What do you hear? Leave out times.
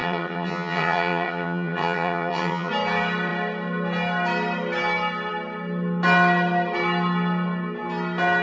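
Church bells pealing: several bells of different pitches strike in quick succession, their ringing overlapping in a continuous peal.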